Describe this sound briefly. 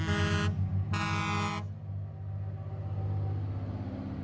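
Semi trucks driving past with their diesel engines running, sounding air horns.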